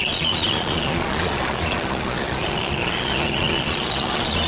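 Radio-controlled monster truck's motor whining as it drives, the whine wavering in pitch with the throttle. It fades away about a second in and comes back near the end, with a steady rushing noise in between.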